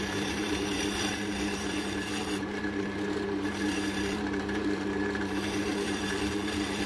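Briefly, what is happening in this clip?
Wood lathe motor running steadily while a turning tool cuts into a spinning oak handle, shaping it down to size. The cutting hiss comes and goes, with several short breaks as the tool is lifted off the wood.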